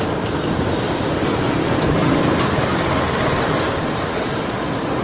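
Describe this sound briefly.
Steady road noise from a motorbike riding through city street traffic: its engine and the rush of wind blend with other motorbikes passing close by.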